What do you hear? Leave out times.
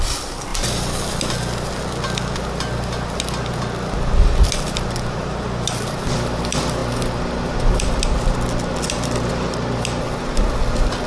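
Chicken pieces sizzling on a wire grill over charcoal.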